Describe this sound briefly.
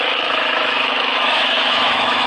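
Quad bike (ATV) engine running while being ridden.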